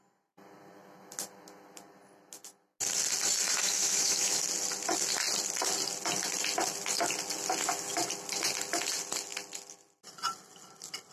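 Hot oil sizzling in a pan as a tempering of mustard seeds, curry leaves and red chillies fries, starting suddenly and loud about two and a half seconds in, with crackling pops and a wooden spatula scraping and tapping as it is stirred. After a brief break near the end, a shorter spell of crackling.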